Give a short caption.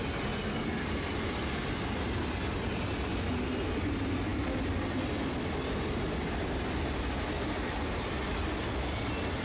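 Union Pacific freight train passing close by on a bridge.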